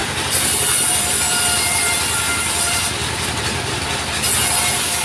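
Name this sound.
sawmill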